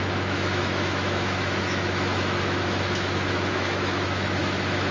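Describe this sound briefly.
Truck-mounted borewell drilling rig with its ELGi air compressor running steadily while drilling: a constant engine drone with a hiss of air over it.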